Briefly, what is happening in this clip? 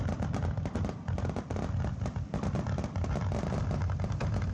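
Aerial fireworks display.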